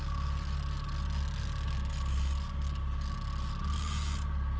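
Fishing boat's engine running steadily under way: a constant deep drone with a thin steady whine above it and a hiss over the top that swells briefly about three and a half seconds in.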